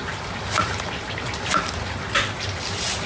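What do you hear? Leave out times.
Kitchen knife slicing eggplant, zucchini and carrot into rounds on a plastic cutting board.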